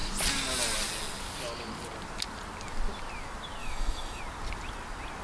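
Baitcasting reel spool spinning out on a cast, a hissing whir about a second long, then one sharp click about two seconds in as the reel is engaged.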